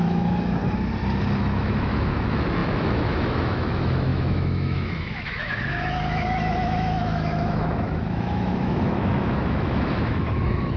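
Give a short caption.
Sodi RX8 rental go-kart's single-cylinder four-stroke engine revving hard on the straights and dropping off when the throttle is lifted for corners, five or so times. Tyres squeal through the turns.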